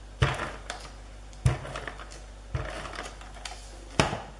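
Handheld adhesive tape gun being run over the back of a paper die-cut: four sharp clicks and knocks, with faint crackling of the tape between them.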